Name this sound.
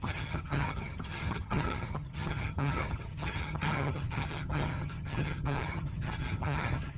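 runner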